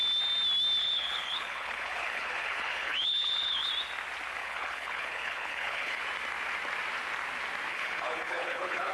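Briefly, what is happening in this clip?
Arena crowd applauding a gymnast's vault.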